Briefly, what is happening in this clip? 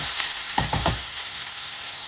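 Onions, tomato and ginger-garlic paste sizzling in ghee in a stainless steel pot.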